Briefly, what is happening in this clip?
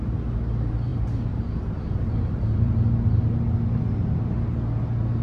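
Birds chirping over a steady hiss.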